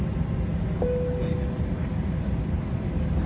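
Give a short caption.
Airliner cabin rumble on the ground, the jet engines running steadily as heard from inside the cabin.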